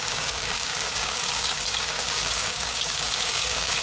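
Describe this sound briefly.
Starch-coated soft tofu gimbap rounds shallow-frying in oil: a quiet, even sizzle with fine crackling that slowly grows louder as the oil heats, with a few faint ticks.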